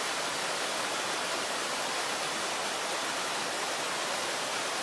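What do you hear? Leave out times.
Small waterfalls and cascades on a rocky mountain stream: a steady, unbroken rush of falling and tumbling water.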